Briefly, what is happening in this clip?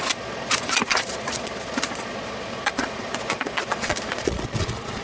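Benchtop table saw running: a steady motor tone under a loud rushing noise as the blade cuts thin strips of oak.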